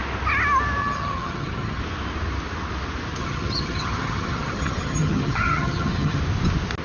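A cat meowing twice: a longer call about half a second in and a shorter one a little past the middle. Around the second call come several low rustling knocks, with faint high chirps.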